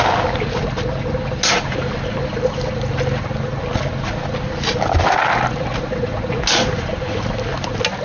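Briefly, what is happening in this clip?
A shovel scooping and tossing sand onto a heap.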